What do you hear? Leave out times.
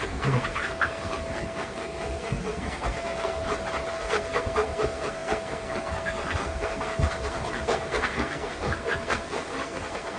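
Dogs panting, with a steady thin tone in the background.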